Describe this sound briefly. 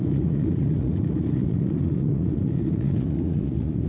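Boeing 737 cabin noise during the climb after takeoff: the jet engines at climb power and air rushing past the fuselage, a loud, even drone that does not change.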